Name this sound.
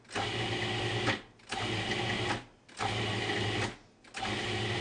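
food processor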